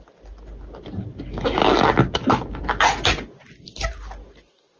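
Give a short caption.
Tough outer bracts of a banana blossom being peeled and snapped off by hand.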